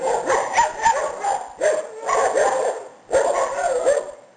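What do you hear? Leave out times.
Young dogs barking and yapping rapidly and almost without pause at a chicken they are afraid to approach.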